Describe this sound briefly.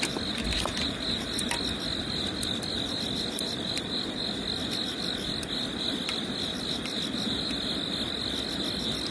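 Crickets chirping in a steady high trill.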